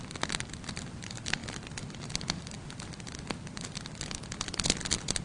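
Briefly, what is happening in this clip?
Wood fire burning: stacked logs crackling, with frequent sharp snaps over a steady low rush of flame.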